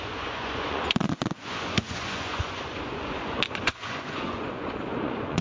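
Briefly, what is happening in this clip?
Aerial firework shells bursting during a display.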